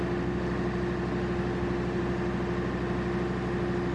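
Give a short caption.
Steady hum of a standing train's diesel engine idling at the station.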